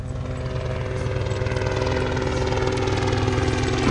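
Helicopter flying overhead: a rapid rotor chop under a steady engine whine. The pitch drops slowly and the sound grows a little louder as it passes.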